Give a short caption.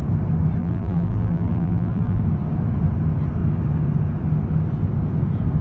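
Airliner cabin noise in cruise: the steady low drone of the jet engines and rushing air, heard from inside the cabin.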